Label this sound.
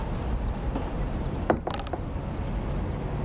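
kayak paddle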